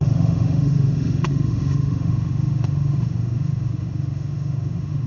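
Steady low hum of an engine running, coming in after a split-second dropout at the start, with one short sharp tick about one and a half seconds in.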